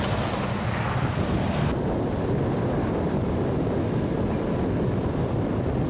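Rushing road roar of a heavy truck driving past, mixed with wind rumbling on the microphone. The hiss dulls sharply about one and a half seconds in as the truck moves off.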